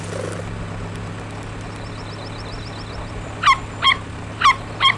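A puppy barks four times in quick, short yaps, each dropping sharply in pitch, over the steady low hum of a jeep engine running. Faint high chirps of birds sit in the background.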